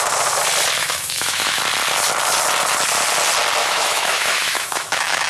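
Firecrackers going off in a rapid, unbroken run of cracks.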